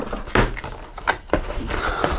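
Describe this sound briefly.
Cardboard packaging being handled by hand: irregular sharp knocks and taps as the box and its card inserts are moved, with light rustling between.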